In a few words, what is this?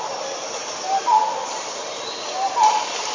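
bird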